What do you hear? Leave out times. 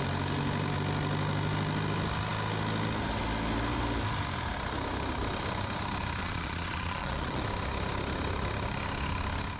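Cummins 4BT 3.9-litre four-cylinder turbodiesel running under load while driving, heard from the open engine bay. Its pitch climbs and falls several times as the revs change.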